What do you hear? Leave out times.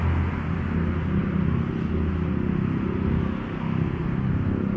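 Traffic on a multi-lane city avenue.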